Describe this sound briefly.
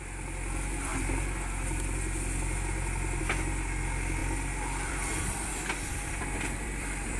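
JCB 3DX backhoe loader's diesel engine running steadily while it digs and dumps soil with its rear bucket, with a few short sharp knocks.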